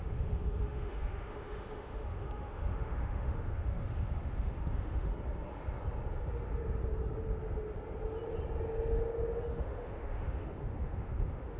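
Jet airliner engines running: a low, steady rumble with a droning tone that wavers slightly in pitch.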